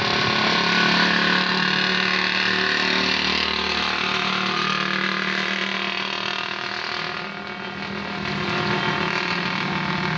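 Heavy rain pouring down in a storm, a dense steady rush of noise with a constant mechanical hum running underneath. It eases briefly about seven and a half seconds in.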